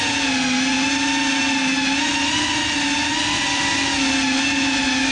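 GEPRC Cinelog35 cinewhoop's motors and ducted propellers in flight, a steady buzzing whine whose pitch wavers slightly as the throttle changes.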